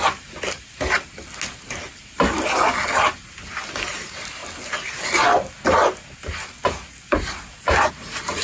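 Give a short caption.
Wooden spatula scraping and stirring chopped peanuts through melted sugar in a nonstick frying pan.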